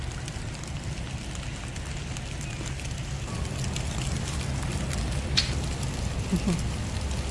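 Outdoor background noise: a steady low rumble with faint crackles, and a short faint pitched sound near the end.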